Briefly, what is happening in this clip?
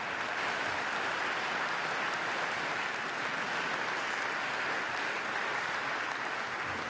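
Audience applauding, steady and loud.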